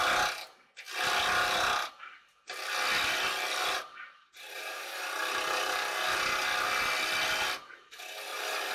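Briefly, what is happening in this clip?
Carbide chisel held flat against a spinning silver birch bowl blank on a wood lathe, scraping wood off fast and leaving a rough surface.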